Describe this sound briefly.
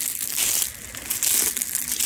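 Footsteps crunching through dry leaf litter, an irregular crinkling with each step.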